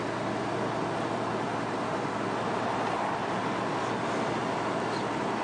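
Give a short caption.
Classic car being driven, heard from inside the cabin.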